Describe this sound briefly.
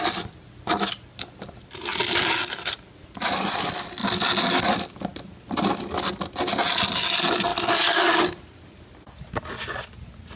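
Skating scrapes.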